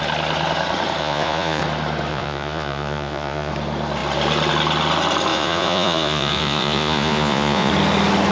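A vehicle engine idling steadily. It fades in at the start and gets a little louder about halfway through.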